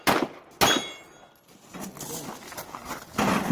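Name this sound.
gunshot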